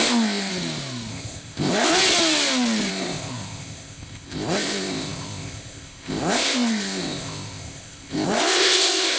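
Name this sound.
motorcycle exhaust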